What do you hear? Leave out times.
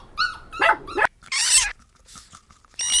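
A run of farm animal calls in three parts.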